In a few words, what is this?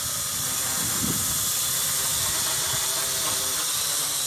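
quadcopter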